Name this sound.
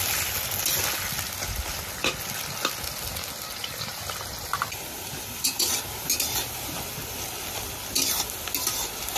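frying onions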